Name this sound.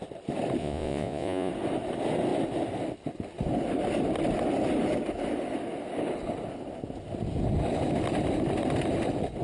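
snowboard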